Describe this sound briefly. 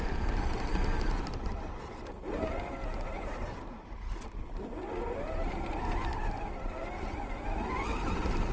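Traxxas X-Maxx electric RC monster truck running over a gravel track, heard from its onboard camera: gravel crunching and rumbling under the tyres.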